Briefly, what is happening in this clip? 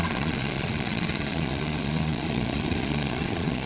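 AH-64 Apache attack helicopters running on the ground: a loud, steady rumble of twin turboshaft engines and turning rotors with a fast, even pulsing.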